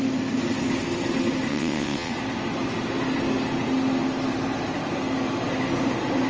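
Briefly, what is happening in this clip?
Metal planer running, carrying a cast-iron lathe bed under its cutting tool.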